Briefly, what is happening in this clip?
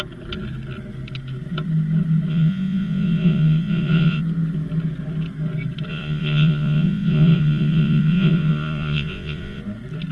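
Muffled drone of the boat's engine heard underwater through a GoPro's waterproof housing, wavering up and down in pitch.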